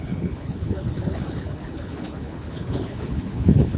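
Freight train wagons rolling past on the rails: a steady low rumble of wheels and bogies with irregular knocks and clatter.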